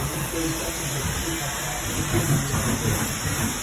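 Steam cleaner hissing steadily while its brush-head wand is scrubbed over marble floor tiles.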